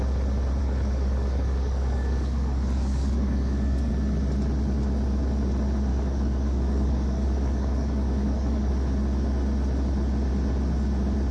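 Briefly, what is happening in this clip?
Caterpillar 375L excavator's diesel engine idling steadily, heard from inside the cab as an even, low rumble.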